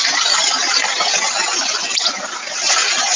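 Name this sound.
hose spray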